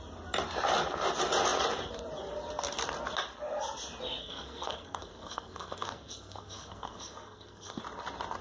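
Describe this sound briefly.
Hands working chunky orchid potting substrate in around a seedling's roots in a clear plastic cup: irregular clicks and knocks of the pieces and the cup, with several louder rustling bursts as the mix is pressed down.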